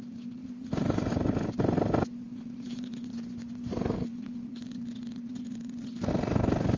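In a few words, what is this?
scratch-off ticket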